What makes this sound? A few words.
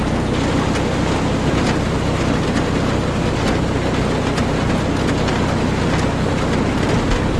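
bale elevator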